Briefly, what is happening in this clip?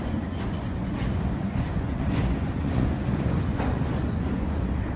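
LIRR work train of flatcars rolling past: a steady rumble of steel wheels on rail with repeated clicks.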